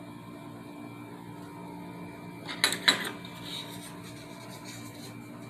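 Steady background hum with two sharp knocks a little after two and a half seconds in, followed by a brief softer rubbing sound.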